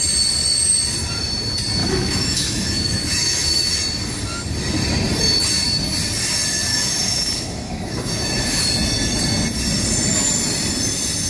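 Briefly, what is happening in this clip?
Mixed freight train rolling past, its wheels squealing on the rails in several steady high-pitched tones over a continuous low rumble.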